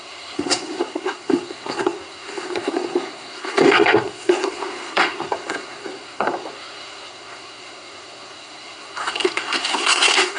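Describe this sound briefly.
Sheets of paper rustling and sliding as drawings are handled in a black plastic portfolio case, with several sharp clicks and knocks from the case.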